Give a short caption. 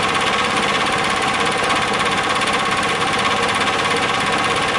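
Steady mechanical whirring and clatter of a running film projector, unchanging in pitch and level.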